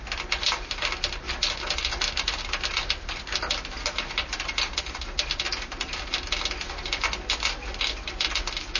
Muzej norosti, Museum des Wahnsinns, courtyard, Trate, Slovenia - rain on horizontal part of a strange chimney